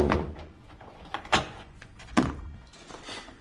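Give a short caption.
Stock chrome taillight housing on a 1954 Chevrolet's rear fender being yanked and worked loose by hand: four loud clunks and knocks with smaller clicks between them.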